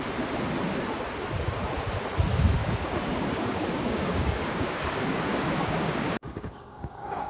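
Surf washing onto a sandy beach: a steady rush of small waves that cuts off suddenly about six seconds in.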